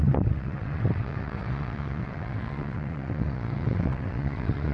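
Road traffic passing close by: motor scooters and trucks driving past, as a steady rush of engine and tyre noise that is loudest just at the start, with some wind on the microphone.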